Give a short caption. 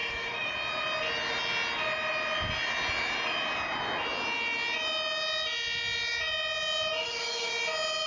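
German fire engine two-tone siren (Martinshorn), its two notes alternating steadily.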